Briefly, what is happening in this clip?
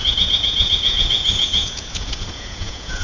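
Forest ambience.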